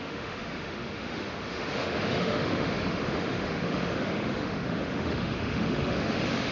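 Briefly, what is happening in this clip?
Storm surf breaking against lava-rock sea cliffs.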